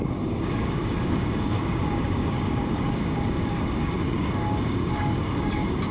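Heller HF5500 machining center roughing aluminum with a Kennametal KOR5 end mill at high feed: a loud, steady cutting noise with coolant spray and flying chips. A thin high tone comes and goes over it.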